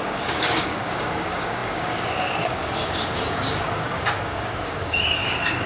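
Busy food-stall background noise: a steady low hum with a few sharp clinks about a half and two and a half seconds in, and several short, high ringing tones.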